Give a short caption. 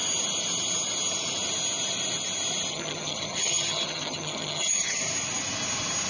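ATR-72 turboprop engine running steadily on the ground: a steady dense noise with a high whine on top.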